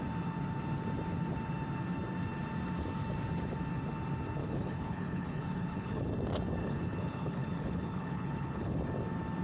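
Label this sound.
engine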